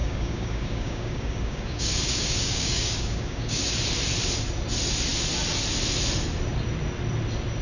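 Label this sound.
spray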